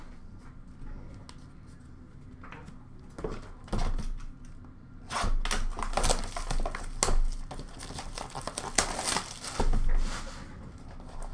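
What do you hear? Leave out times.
Cardboard hockey card boxes being torn open and the wrapped card packs inside handled, with irregular tearing, crinkling and rustling and a few sharp ticks.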